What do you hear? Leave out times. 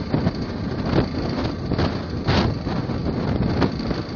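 Wind buffeting a microphone on top of a haul truck that rides on a lowbed trailer at highway speed, over a steady rumble from the tractor-trailer rig and the road. A few sharp knocks or rattles cut through.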